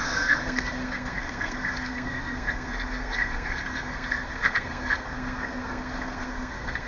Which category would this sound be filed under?
Soundscapes > Nature